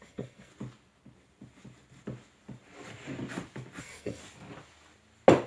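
Light irregular clicking and tapping of a steel cat-perch frame and wires being worked by hand on a wooden workbench, with a stretch of rustling partway through, then one loud knock near the end as the frame is handled.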